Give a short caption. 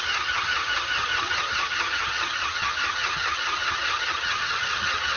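Singer Stitch Quick battery-powered handheld sewing machine running continuously, stitching through fabric with a steady, rapid, even mechanical rhythm.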